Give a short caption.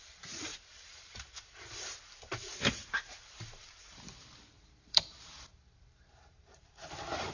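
Rubbing, scuffing and scattered knocks and thumps of someone pulling off boots and moving about inside a camper van, with a few sharp clicks of rocker switches later on.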